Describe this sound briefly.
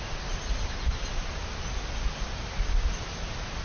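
Outdoor ambience: an irregular low wind rumble on the microphone under a steady high insect drone.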